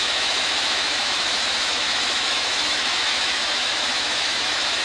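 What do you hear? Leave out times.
Reciprocating power hammer running at a fast, steady rate, a loud racket as a sheet-metal patch panel is fed through its dies to form a bead.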